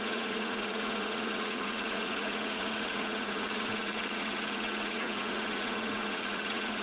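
Home-movie film projector running: a steady mechanical hum and whir, with one faint click about four and a half seconds in.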